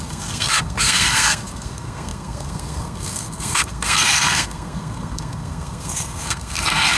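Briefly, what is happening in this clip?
Knife slicing through roast meat on a wooden board.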